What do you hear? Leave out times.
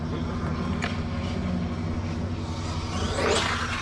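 Arrma Outcast 8S brushless RC truck driving on concrete: scattered sharp knocks and clatters over a steady low hum.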